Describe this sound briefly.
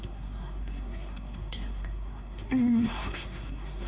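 Someone eating pizza: chewing, with scattered light clicks of a metal fork against the pizza and the cardboard box.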